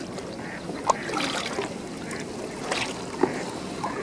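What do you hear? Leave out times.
Kayak paddle strokes on calm water: irregular splashes and dripping as the blades dip in and lift out, with water trickling off them.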